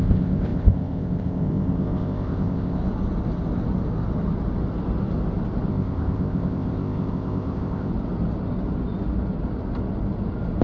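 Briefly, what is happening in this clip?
Steady low rumble and hiss of vehicle or traffic noise.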